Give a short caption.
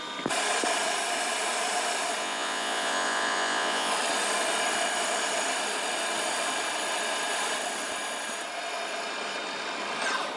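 Metal lathe running steadily, its noise carrying a few steady whining tones.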